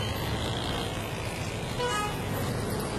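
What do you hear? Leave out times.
Steady outdoor traffic noise.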